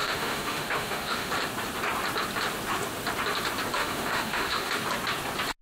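Footsteps, a quick uneven run of light steps at about three a second, over a faint steady hiss.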